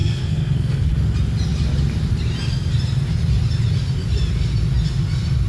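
Outdoor ambience: a steady low rumble with faint, scattered bird chirps above it.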